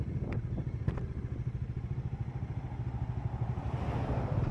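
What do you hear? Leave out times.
Motorcycle riding at road speed: a steady low engine and wind rumble, with several loud rushes as vehicles pass close by.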